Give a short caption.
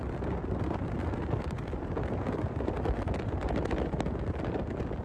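Steady wind rush buffeting the microphone of a camera held outside a Mahindra Bolero's window at highway speed, with tyre and road noise beneath.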